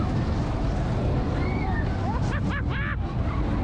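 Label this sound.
fairground ride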